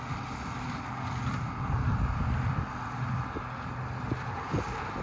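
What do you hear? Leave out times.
International Harvester 956 XL tractor's diesel engine running steadily under load as it pulls a New Holland baler through the hay, with wind rumbling on the microphone.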